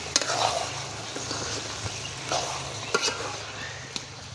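Beef curry sizzling in a wok as a metal spoon stirs it, with a few short scrapes of the spoon against the pan.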